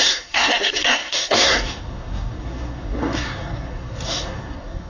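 Rhythmic beat made of short chopped fragments of a man's sneezes, ending about one and a half seconds in with one loud burst. After it a low steady hum with two faint breathy sounds, cutting off near the end.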